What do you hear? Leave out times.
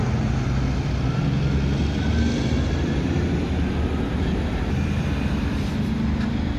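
Steady roadside noise of heavy highway traffic rumbling past.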